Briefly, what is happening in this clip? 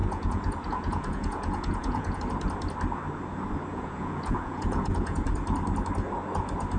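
Computer keyboard keys clicking in quick uneven runs as the Backspace key is tapped over and over to delete text, over a steady low hum.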